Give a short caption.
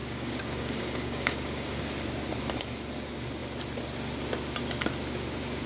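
A handful of light clicks and taps, scattered irregularly, from hands pressing and fitting the centre of a large loudspeaker cone around its dust cap, over a steady low hum.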